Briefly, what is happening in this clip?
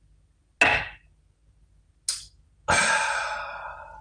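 People gasping and sighing after downing shots of strong horseradish vodka.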